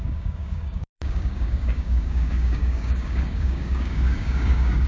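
Train of empty covered hopper cars rolling past close by: a steady low rumble with wheel-on-rail noise that grows louder toward the end. The sound cuts out briefly about a second in.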